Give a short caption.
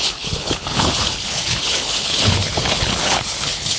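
Plastic bags and packaging crinkling and rustling as hands rummage through rubbish in a dumpster, with a few brief pauses.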